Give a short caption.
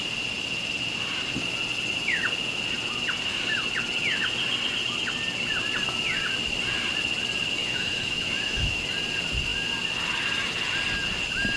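Tropical forest ambience: a steady, high-pitched insect drone throughout.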